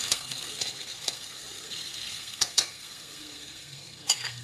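Shallots, garlic, dried shrimp and mustard seeds sizzling in hot oil in a wok. A metal spatula clicks and scrapes against the wok several times. The sizzle slowly dies down.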